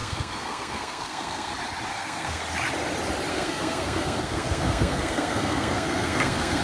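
Steady rushing of a river and waterfall pouring over rocks. It grows a little louder about halfway through.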